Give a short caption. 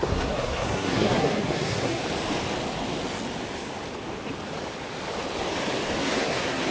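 Sea waves breaking and washing against a rocky shore, rising and falling in slow surges.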